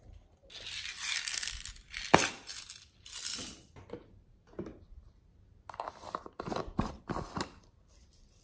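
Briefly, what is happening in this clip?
Small plastic cases and jars being handled and opened: a zipper pulled, lids clicking, and sequins and small plastic beads rattling and spilling out, in a series of short bursts with gaps between.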